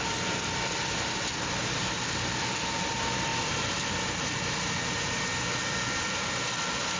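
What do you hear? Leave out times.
Tractors running PTO-driven flail mowers through long grass.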